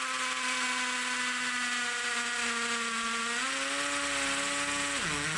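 Bull 20 V cordless hammer drill boring into a concrete wall: a steady motor whine over a harsh grinding rattle. About five seconds in, the pitch drops sharply as the bit bogs down under load, then it picks back up.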